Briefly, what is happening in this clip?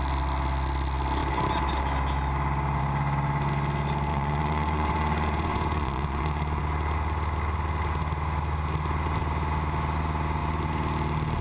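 Cessna 172's piston engine and propeller droning steadily in the cabin.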